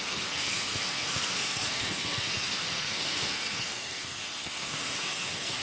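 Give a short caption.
Electric angle grinder with a sanding disc running against a sword handle, a steady loud hissing rush with a faint high whine.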